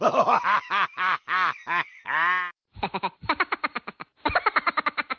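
Comic novelty audio track: bouncing, squeaky pitched sounds for about three seconds. After a short break, a fast run of chattering, laugh-like pulses follows, quickening near the end.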